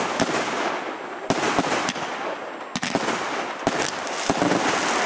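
Fireworks going off: about six sharp bangs, roughly half a second to a second and a half apart, over a continuous hiss.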